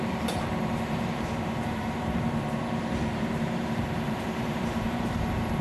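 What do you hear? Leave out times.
Truck's diesel engine running steadily to drive a lorry-mounted crane's hydraulics while it lifts a strapped pack of timber, a steady hum with a whine.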